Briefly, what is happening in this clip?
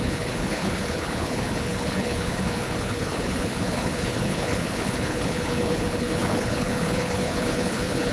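Steady running noise of fried-snack production machinery: electric motors, a rotating drum and conveyors, an even rushing noise with a constant mid-pitched hum.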